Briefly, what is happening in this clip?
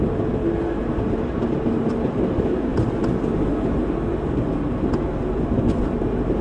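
A car driving at a steady speed: continuous engine and tyre road noise with a low steady hum.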